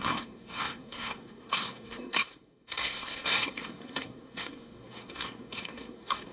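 Slotted metal spatula scraping and knocking against a metal cookie sheet as partly baked frozen fries are turned over, in quick irregular strokes. The strokes break off for a short silence about two seconds in, then go on.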